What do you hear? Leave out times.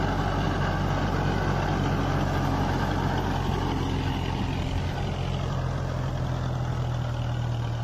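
Kubota MU4501 tractor's four-cylinder diesel engine running steadily under load as it drives an 8-foot rotavator through the soil and drags a disc harrow behind. It fades gradually as the tractor pulls away.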